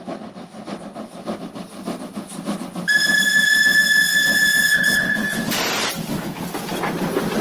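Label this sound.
steam train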